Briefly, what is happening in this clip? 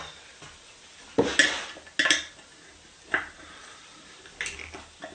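Scattered knocks, clinks and scrapes of a hand screwdriver and an antique wooden Stanley Sweetheart spirit level being handled on a wooden workbench as its screws are backed out. Several louder clatters stand out.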